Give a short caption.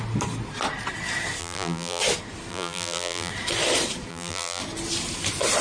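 A folded-paper craft being handled with tweezers and gloved hands.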